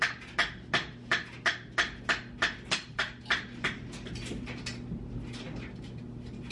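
A rapid run of sharp, evenly spaced clicks, about three a second, loud for about four seconds and then fainter, over a low steady hum.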